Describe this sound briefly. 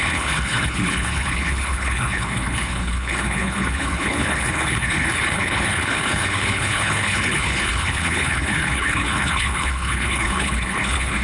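Street stock race car's engine at racing speed, heard from on board: a loud, continuous run whose pitch climbs again and again as the car accelerates out of the turns.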